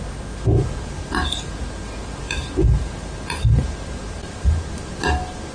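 Thin metal utensil clinking against the side of a glass bowl while stirring melted chocolate: about five sharp clinks, the last one the loudest, one leaving a brief ringing tone. Soft dull knocks fall between the clinks.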